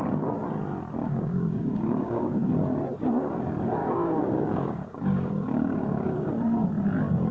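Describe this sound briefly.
Several lions growling and snarling as they fight at close quarters: a continuous, rough run of overlapping growls with a few brief breaks.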